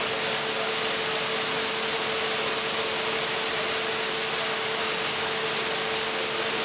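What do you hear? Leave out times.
Engine-room noise of a Lobnitz-built triple-expansion reciprocating steam engine running at a steady speed: an even mechanical clatter and rush with a constant hum underneath.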